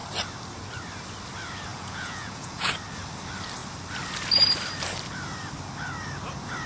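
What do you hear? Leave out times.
Short single blasts of a dog-training whistle.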